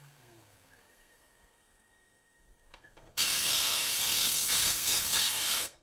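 Compressed-air blow gun blasting in one loud hiss of about two and a half seconds, clearing cutting chips off the freshly knurled part in the mill fixture. Before it, the Tormach 1100 CNC mill's spindle winds down, its hum falling in pitch.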